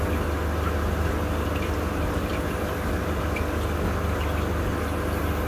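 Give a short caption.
Aquarium water circulation: a steady low pump hum under running, trickling water, with faint scattered drips.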